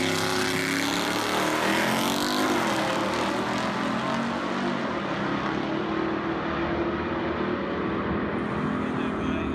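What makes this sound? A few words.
drag race engines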